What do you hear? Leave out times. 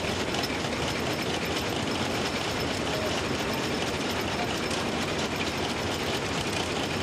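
Steam locomotive 423.0145 running, heard from inside its cab: a loud, steady, fast clatter of the moving locomotive on the rails.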